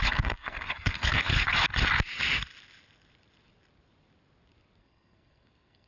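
Snow scraping and knocking against an action camera's housing as it tumbles through snow: a quick, irregular run of rough scrapes and bumps for about three seconds. It then trails off into near silence.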